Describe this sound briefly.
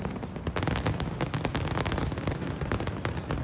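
Large aerial fireworks display: a rapid, continuous barrage of shell bursts and crackle over a constant low rumble.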